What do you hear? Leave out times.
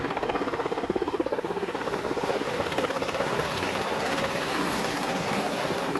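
Westland Wessex helicopter flying in low and close, loud.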